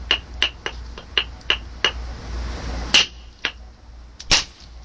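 Moose-antler billet tapping lightly on a piece of Texas stone, about three ticks a second, then a sharp crack about three seconds in and a heavier, louder strike about a second and a half later that breaks off an overshot flake, which breaks up.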